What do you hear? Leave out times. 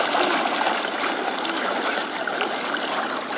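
Shallow water splashing and sloshing as dogs and a person wade through it.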